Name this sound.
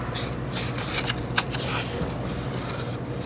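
book page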